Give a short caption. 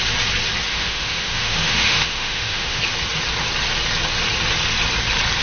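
Chicken wings sizzling in hot oil in a non-stick frying pan with ginger slices and shallots: a steady frying hiss, with a few short sharp clicks scattered through it.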